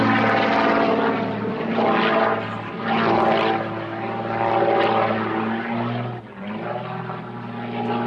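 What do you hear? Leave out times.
Extra 330 aerobatic plane's six-cylinder propeller engine droning through aerobatic manoeuvres.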